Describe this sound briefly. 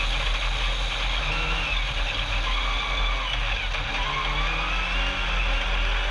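Engine of an Alumicraft single-seat Class 10 off-road race buggy running hard, its revs rising and falling. A steady low wind rumble sits over the onboard microphone.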